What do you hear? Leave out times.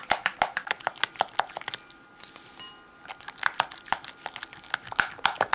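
Silicone spatula stirring thick melted chocolate and cream in a glass bowl, mixing it into a smooth ganache.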